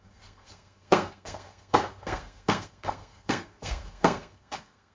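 Footbag being juggled with toe kicks off the top of the foot: a run of short, soft thuds, about three a second, that stops abruptly near the end.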